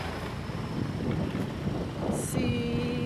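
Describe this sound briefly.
Wind rushing over the microphone of a moving scooter, with the scooter's engine and a truck close alongside as it rides past.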